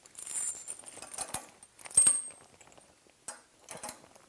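Steel Pilates springs clinking and jangling as they are hung on the metal frame of a reformer trapeze combination: a run of small metallic clicks and knocks, with one sharp clink about two seconds in that rings briefly.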